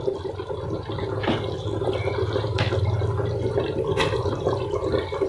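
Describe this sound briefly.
Thick beef trotter curry simmering in a pot, its bubbles popping and blipping, with a few sharper pops, over a low steady hum.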